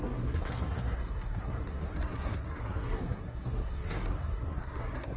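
Wind buffeting an action camera's microphone as a mountain bike rolls fast down a dirt trail, a heavy rumble with tyre noise on the dirt and scattered clicks and rattles from the bike.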